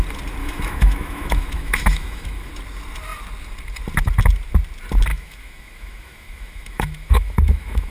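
Mountain bike clattering over a rocky trail, heard from a helmet camera: irregular sharp knocks and rattles from the bike over a low rumble. There is a quieter stretch just past the middle and denser knocking near the end.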